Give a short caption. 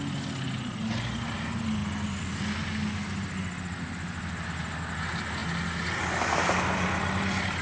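Diesel engines of Cat 637 twin-engine scrapers running under load while loading dirt.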